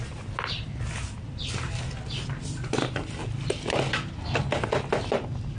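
Loose potting soil (loam mixed with rice hulls) being tipped from a small pot into a plastic pot and firmed around a plant by hand. About two and a half seconds in comes a run of sharp light clicks and taps as the pots are handled.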